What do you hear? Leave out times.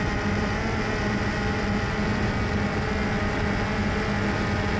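DJI Phantom 2 quadcopter's four motors and propellers whirring steadily in flight, heard close up from the camera mounted on the drone: a constant buzz with several steady tones that waver slightly in pitch as it manoeuvres.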